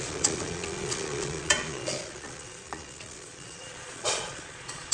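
Snail meat stir-frying in lard and chili in a hot pan, sizzling, with the spatula scraping and knocking against the pan several times.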